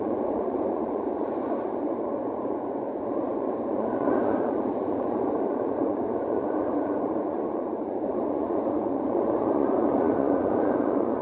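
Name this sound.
wind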